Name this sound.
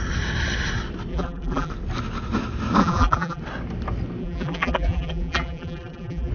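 hand tools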